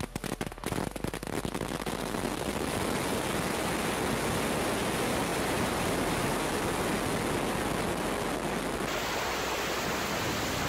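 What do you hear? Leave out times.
A mass of 10,000 firecrackers going off.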